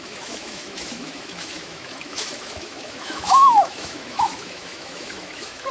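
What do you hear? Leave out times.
A steady rush of running water, with scattered crackles and snaps of dry leaves and twigs as someone moves through undergrowth.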